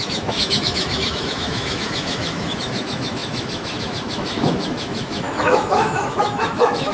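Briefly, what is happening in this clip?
Rose-ringed parakeet making soft, low chattering mumbles in short clusters.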